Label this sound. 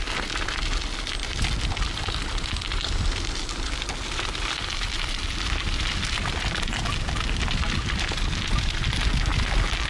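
bicycle tyres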